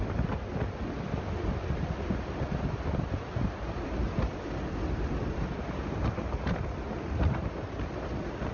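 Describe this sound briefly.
Loud, steady roar of rushing air and engines inside a transport aircraft's cargo hold with the rear ramp open in flight.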